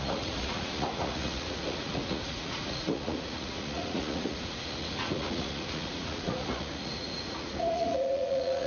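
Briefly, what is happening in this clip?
Toyama Chiho Railway electric train running, heard from inside the car: a steady rumble of wheels on rail and the train's own running noise.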